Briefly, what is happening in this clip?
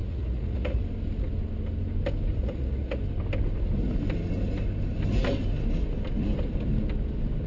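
A 4x4's engine running as it drives a rough, rocky dirt trail, heard from inside the cab.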